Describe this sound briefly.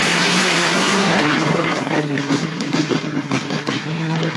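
Rally car engines at full throttle on a gravel stage, the engine note stepping up and down through gear changes.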